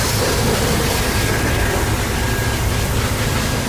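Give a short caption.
Wind buffeting the microphone: a steady rushing noise with a fluttering low rumble.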